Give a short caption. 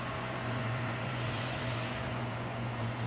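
Airbus A321-200's twin turbofan engines at taxi power: a steady jet whine over a constant low hum, swelling and easing slightly as the airliner rolls along the taxiway.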